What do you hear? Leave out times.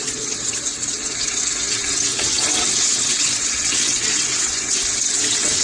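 Cornmeal-breaded green tomato slices sizzling in hot canola oil in a frying pan: a steady crackling hiss with small pops.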